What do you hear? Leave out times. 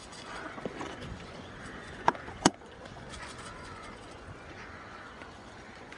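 Hens and goats feeding in straw.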